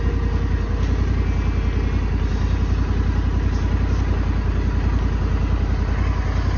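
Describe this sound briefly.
Honda Africa Twin's parallel-twin engine idling steadily with an even, rapid low pulse.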